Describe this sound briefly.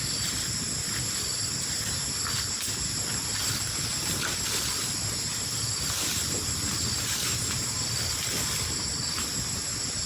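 Steady high-pitched chorus of insects chirring, with a few scattered faint clicks.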